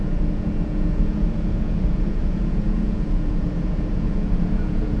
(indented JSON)
{
  "title": "DB area, Krefelder Wall, Köln - ventilation noise pattern",
  "date": "2017-05-10 20:30:00",
  "description": "interfering ventilation drones\n(Sony PCM D50, Primo EM172)",
  "latitude": "50.95",
  "longitude": "6.95",
  "altitude": "54",
  "timezone": "Europe/Berlin"
}